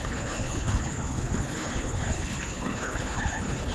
ambiente sonoro en el parque de la cuarta etapa de la esperanza en el que se realizan diariamente actividades recreo deportivas.
Villavicencio, Meta, Colombia